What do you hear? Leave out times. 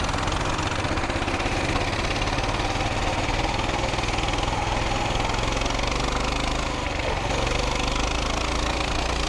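Coleman BT200X mini bike's small single-cylinder four-stroke engine running steadily while riding, over an even rush of noise.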